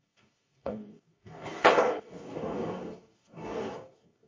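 Wooden Wickes folding loft ladder being opened out and lifted into place: a knock about a second in, a sharper, louder wooden knock near two seconds, then wood rubbing and scraping twice as the sections are handled.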